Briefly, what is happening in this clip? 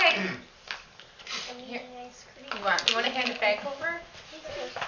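Indistinct talk and laughter from several people, including a small child's voice, in a room.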